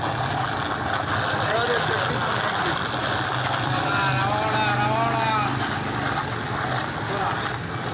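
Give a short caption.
Busy street noise: many voices chattering over a steady low engine hum from traffic.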